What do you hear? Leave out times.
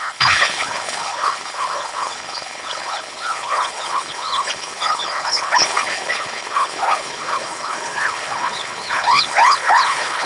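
A team of Alaskan husky sled dogs yipping and yelping in an excited chorus, many short high calls overlapping.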